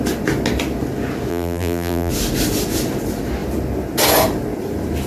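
Kitchen handling sounds as floured chicken pieces are worked in a bowl of batter: scattered small clicks and rubs, with one brief louder noise about four seconds in, over a steady low hum.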